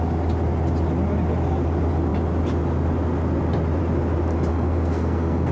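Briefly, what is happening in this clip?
Steady cabin drone of a Boeing 737 airliner in its climb: jet engines at climb power and rushing airflow.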